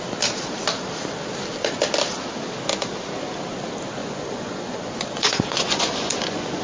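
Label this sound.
plant leaves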